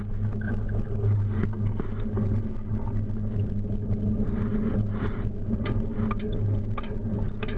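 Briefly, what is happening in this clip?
Steady rumble of a moving bicycle picked up by a camera mounted on its handlebars: tyres rolling on the path and the frame vibrating.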